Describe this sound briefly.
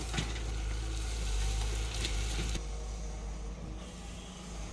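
Tata Hitachi 200LC crawler excavator's diesel engine running steadily.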